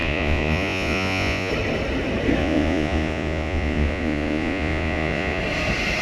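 MTR East Rail line electric trains: one pulling out along the platform while another approaches. The wheels and running gear on the track make a steady rumble, with a high tone near the start.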